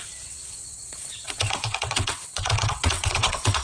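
Rapid crackling and rustling of leaves and dry leaf litter as someone pushes into a large clump of crinum lily, with low thumps among it. It starts about one and a half seconds in after a quiet moment.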